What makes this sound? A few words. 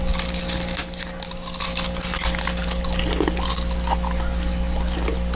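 ice chewing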